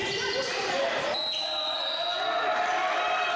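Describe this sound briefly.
Basketball game sounds in a gym: a ball bouncing on the hardwood and players and coaches calling out.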